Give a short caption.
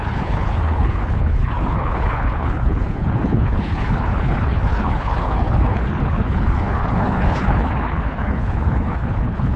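Urban road traffic.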